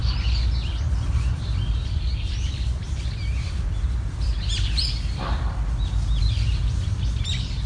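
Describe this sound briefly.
Small birds chirping and twittering on and off, many short high calls, over a steady low background rumble.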